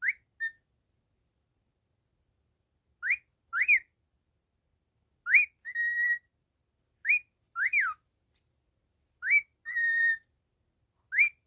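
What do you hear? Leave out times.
Cockatiel whistling a short repeated phrase.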